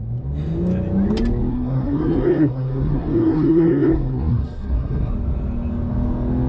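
Porsche 911 GTS (992) twin-turbo 3.0-litre flat-six under hard acceleration, its pitch rising for about two and a half seconds, dipping briefly and climbing again. About three and a half seconds in it drops to a steady lower pitch and holds there, easing lower near the end.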